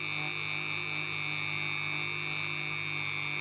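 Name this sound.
rotary tool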